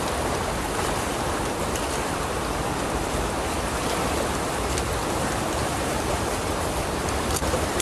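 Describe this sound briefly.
Steady rush of a river in spring flood, whitewater pouring over a low concrete diversion weir.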